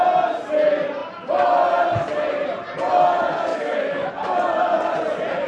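Wrestling crowd chanting in unison: a rhythmic two-note chant, a held higher note then a lower one, repeating about every second and a half.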